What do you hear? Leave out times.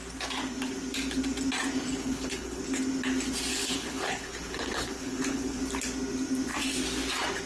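A plastic measuring spoon scooping powdered sodium carbonate (washing soda) from a plastic jar, with irregular clicks, taps and scrapes of spoon on jar, over a steady low hum.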